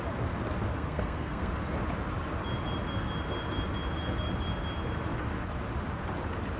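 Steady background rumble and hiss with no clear events, like traffic or building ambience. A faint thin high tone sounds for a couple of seconds in the middle.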